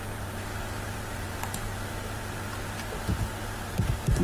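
Keystrokes on a computer keyboard: a couple of faint clicks at first, then a quicker run of key presses from about three seconds in, over a steady low hum.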